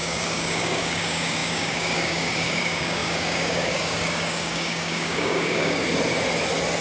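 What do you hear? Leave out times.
Pressure washer running with a steady motor hum, its spray hissing against a car's paint and panels. The splash swells and fades as the wand is moved across the bodywork.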